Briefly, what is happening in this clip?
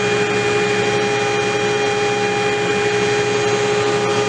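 Table saw running steadily, its motor and spinning blade giving a constant whine with several steady tones over a hiss.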